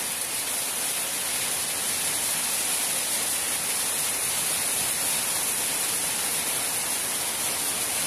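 Rain pouring steadily, a loud, even hiss.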